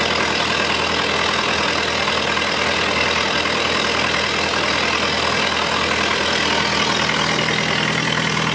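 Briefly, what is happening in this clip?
Engine of a 1952 20 kW generator set running steadily at governed speed under load, driving a 15 kW three-phase electric heater.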